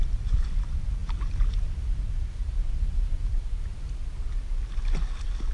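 Water splashing as a hooked walleye thrashes at the surface, a few short splashes around one and a half seconds in and again near the end, over a steady low rumble.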